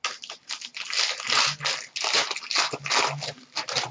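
Plastic wrapping of a trading-card pack crinkling and rustling in quick irregular bursts as it is handled and opened by hand.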